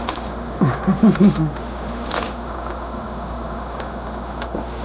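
African grey parrot's beak clicking and scraping in a plastic food cup as it picks at and tosses mango pieces, with scattered sharp clicks. About half a second in, a few short low vocal sounds are the loudest part.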